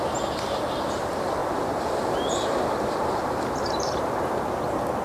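Steady outdoor background hiss with a few faint, short, high bird chirps scattered through it.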